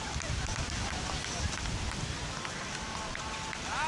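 Beach tennis paddles hitting the ball: a quick run of sharp clicks through the first two seconds, then two more hits near the end, over steady background noise.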